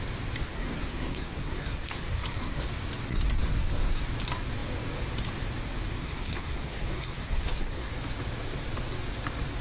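Computer mouse and keyboard clicking: a dozen or so sharp, irregularly spaced clicks over a steady low hum.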